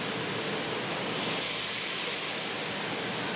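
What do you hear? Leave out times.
A steady, even rushing noise that does not change, with no distinct tones, knocks or rhythm in it.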